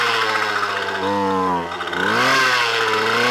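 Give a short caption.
Homelite string trimmer's two-stroke engine, fuelled mostly with thick soybean vegetable oil and choked nearly full, running loudly after a short rattling burst and a brief gap.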